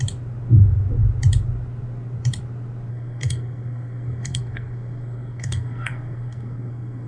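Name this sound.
computer mouse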